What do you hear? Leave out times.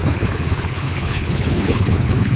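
Vehicle engine idling steadily.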